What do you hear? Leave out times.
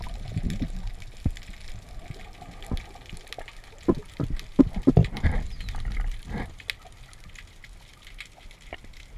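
Underwater sound picked up through a GoPro's waterproof housing.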